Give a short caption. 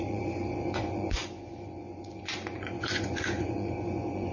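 An egg being cracked into a bowl: scattered light clicks and taps.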